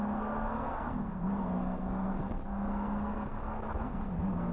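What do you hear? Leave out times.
1999 Honda Valkyrie's 1500cc liquid-cooled flat-six engine accelerating through two upshifts.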